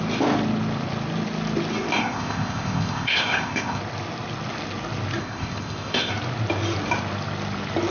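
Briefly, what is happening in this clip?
Potato, cauliflower and pea curry sizzling steadily in an aluminium pot while a metal ladle stirs it. The ladle strikes the pot with sharp clinks about a dozen times.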